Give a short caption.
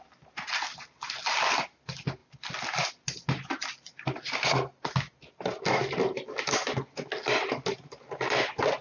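A hockey card box and its foil packs being torn open and crinkled, with cards rustled between rips: a string of short, irregular tearing and crinkling noises with brief pauses.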